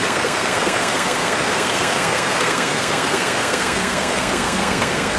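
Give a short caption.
Small forest stream rushing over rocks.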